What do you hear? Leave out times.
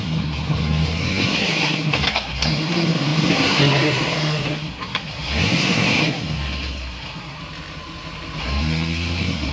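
Off-road rock-crawler buggy engines revving in repeated surges, the pitch climbing and dropping as the throttle is worked under load on steep trail climbs.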